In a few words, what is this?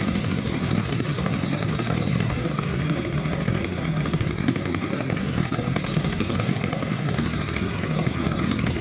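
brush cutter engine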